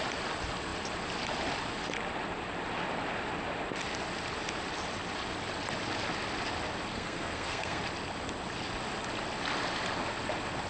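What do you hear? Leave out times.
River water rushing over a shallow rapid where it forms a small standing wave, a steady hiss, with occasional short splashes.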